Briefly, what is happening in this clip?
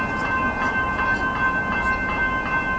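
Level crossing warning bells ringing steadily, with the low rumble of an approaching suburban electric train underneath.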